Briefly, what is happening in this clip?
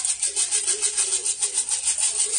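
A spice jar of dried seasoning shaken quickly over ground beef in a cast-iron skillet.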